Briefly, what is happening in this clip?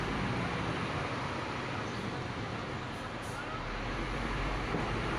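Scania P310 fire truck's diesel engine running under way, heard inside the cab as a steady low hum with road and cab noise.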